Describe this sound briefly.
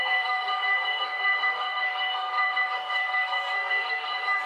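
The two warning bells of a Dutch mini-AHOB level crossing ring steadily.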